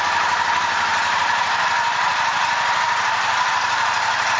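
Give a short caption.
Buell 1125CR's liquid-cooled Rotax 1125 cc V-twin idling steadily.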